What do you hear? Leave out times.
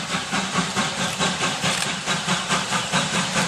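Ty2 two-cylinder steam locomotive starting a train and accelerating, its exhaust beats getting quicker and closer together.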